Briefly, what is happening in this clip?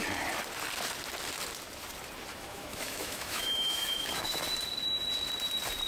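Nylon hammock fabric and its cover rustling and crinkling as they are handled and pulled into place, with many small crackles.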